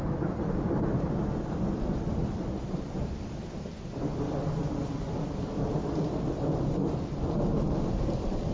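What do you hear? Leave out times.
Long roll of thunder over steady rain.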